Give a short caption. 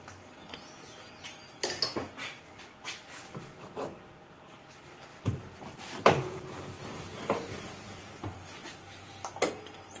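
Scattered metal clicks and clanks of a chuck key working a lathe's three-jaw chuck, tightening the jaws on a small part.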